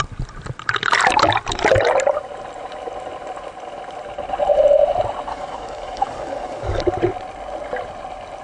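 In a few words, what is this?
water splashing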